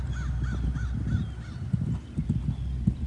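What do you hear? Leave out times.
Horse cantering on grass turf: hoofbeats as dull low thuds.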